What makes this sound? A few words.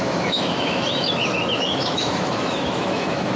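bird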